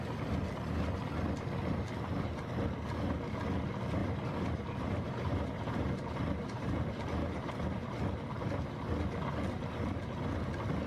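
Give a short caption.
Horizontal milling machine running under line-shaft belt drive, its gear cutter cutting teeth into a gear blank held in a dividing head: a loud, steady machining noise with no break.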